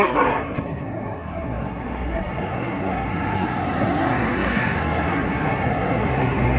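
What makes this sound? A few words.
truck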